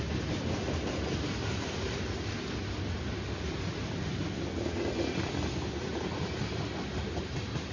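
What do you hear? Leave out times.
Freight train of covered hopper cars rolling past at close range: a steady rumble of steel wheels on the rails, with scattered clicks and clacks from the wheels.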